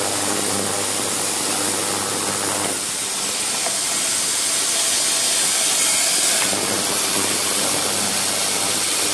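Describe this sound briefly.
Ultrasonic cleaner bath running, a steady fizzing hiss from the cleaning fluid with a low hum underneath that drops out and comes back.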